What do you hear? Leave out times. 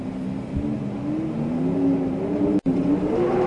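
Wind howling.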